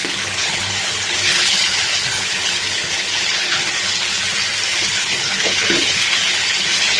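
Onion, tomato and potato masala sizzling steadily in oil in a nonstick frying pan while a silicone spatula stirs and presses it.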